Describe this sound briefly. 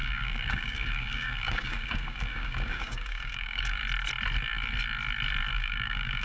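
Downhill mountain bike running fast down a rough dirt trail.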